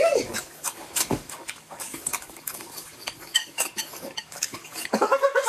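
Close-miked eating: wet chewing and slurping from a bowl, with many small clicks of mouth and chopsticks against the dish. There is a brief pitched mouth sound at the start and a longer one near the end.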